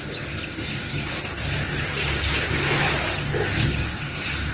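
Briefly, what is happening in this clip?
Small birds calling.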